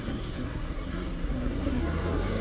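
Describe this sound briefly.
Yamaha MT-15's 155 cc single-cylinder engine running under a riding motorcycle.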